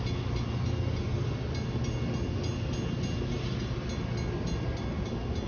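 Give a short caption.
Metra bilevel commuter train passing over a grade crossing.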